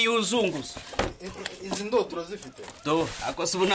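A man's voice talking, broken by a sharp knock about a second in and a lighter one about two seconds in, from a cardboard box and its packed speaker set being handled.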